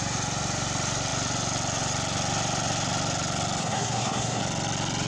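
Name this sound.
tractor engine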